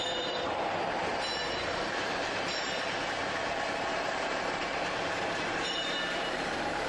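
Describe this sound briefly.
ACE forklift running and manoeuvring, its engine a steady drone, with a high reversing alarm beeping on and off in several stretches.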